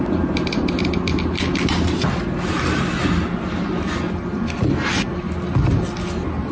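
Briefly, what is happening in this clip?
Scattered light clicks and taps of silicone resin molds and a wooden stir stick being handled on a glass tray.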